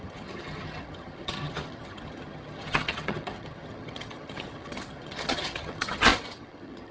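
Plastic bag and paper packing rustling and crinkling as small hardware is unpacked by hand, with scattered light clicks. The loudest rustle comes about six seconds in.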